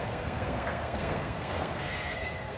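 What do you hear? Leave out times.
Manifest freight train cars rolling past, a steady rumble and clatter of steel wheels on rail.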